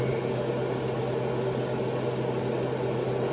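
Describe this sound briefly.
Kitchen range hood fan running with a steady hum.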